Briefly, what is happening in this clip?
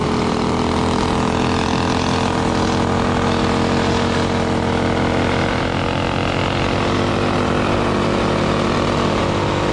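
Minibike engine running steadily at riding speed.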